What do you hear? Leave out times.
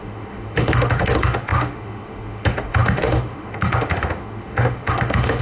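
Fast typing on a vintage Apple mechanical keyboard.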